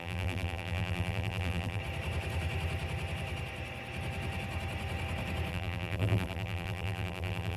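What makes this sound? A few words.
milling machine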